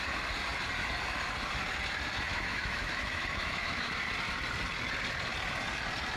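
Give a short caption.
Model train running on its track, heard from a camera riding aboard an open wagon: a steady rumble and whine of the wheels on the rails, with an occasional click.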